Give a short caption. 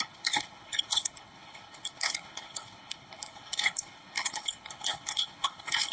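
Raindrops and drips tapping on a hard surface.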